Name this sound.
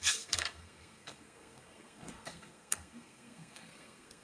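stylus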